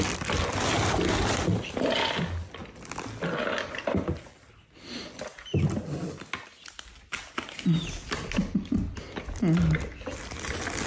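Clear plastic wrapping crinkling and rustling as monkeys handle opened parcels, with a lull partway through. A few short, low voice-like sounds come in the later part.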